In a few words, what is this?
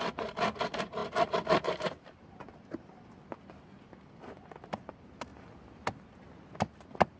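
hatchet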